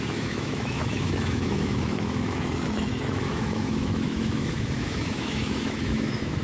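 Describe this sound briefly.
Heavy rain with road traffic: cars and motorcycles passing on the flooded, wet road, a steady mix of rumble and hiss that never drops away.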